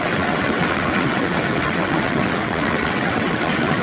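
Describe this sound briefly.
Small rocky stream cascading down between boulders, the water splashing over the stones in a loud, steady rushing.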